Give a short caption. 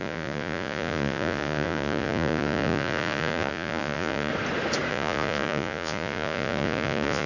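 Semi truck diesel engine idling steadily, with a few light clicks.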